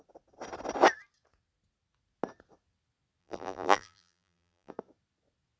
Sound effects > Objects / House appliances
This sound was made by shakily scraping the bottom of an aluminum deodorant can on my wooden floor, and then lifting it up so you can hear the can resonate. Use this sound however you like. Recording device used: Phone Microphone